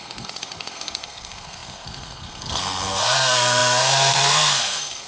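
Chainsaw revving up about two and a half seconds in, running steadily at high speed for about two seconds, then dropping back off.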